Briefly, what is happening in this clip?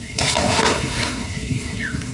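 A long metal spatula stirring a fish and drumstick curry in a large metal karahi, knocking and scraping against the pot many times.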